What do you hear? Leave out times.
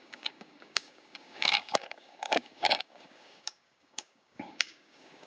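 Irregular small clicks, taps and rustles of something being handled close by.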